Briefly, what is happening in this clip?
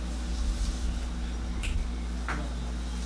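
A handful of short, sharp clicks and taps.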